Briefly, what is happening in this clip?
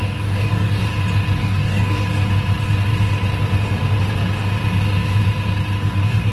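Steady low rumble and hum of motorway traffic on the bridge deck overhead, unbroken and even throughout.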